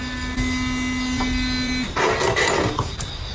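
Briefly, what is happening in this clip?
A handheld electric facial device buzzing at one steady pitch in on-off stretches.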